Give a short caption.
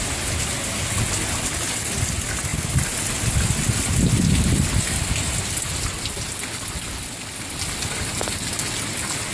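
Heavy rain pouring onto a flooded street and yard, a steady hiss, with a few brief low rumbles.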